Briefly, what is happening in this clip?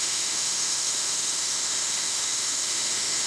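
Er,Cr:YSGG water laser (Biolase Waterlase) cutting inside a tooth with its air-water spray, a steady high hiss with no break.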